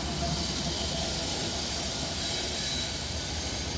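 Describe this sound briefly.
Freight train rolling down a steep curved grade.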